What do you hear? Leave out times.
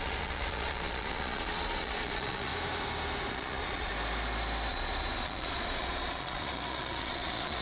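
Steady mechanical running noise from the dyno cell.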